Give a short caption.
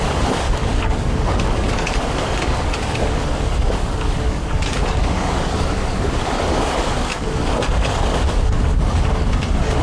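Wind buffeting the microphone on a sailboat under sail in open ocean.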